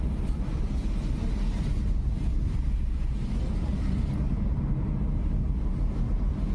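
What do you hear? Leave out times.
Inside a moving car on a rain-wet road: a steady loud low rumble of engine and tyres with a hiss of spray and wind.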